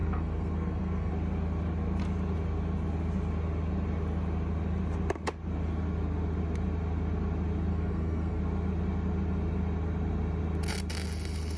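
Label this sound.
welding arc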